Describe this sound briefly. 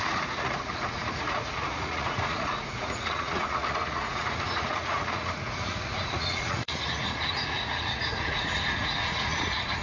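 Shantui crawler bulldozer working: its steel tracks squeal and clank steadily over the running diesel engine.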